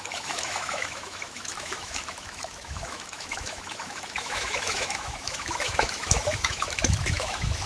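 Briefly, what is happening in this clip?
Shallow tidal river water trickling at the edge of a muddy bank, with many small pops and clicks.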